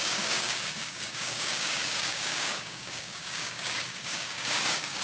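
Rustling and crinkling of a gift bag and its wrapping as a gift is pulled out of it by hand, in several bursts.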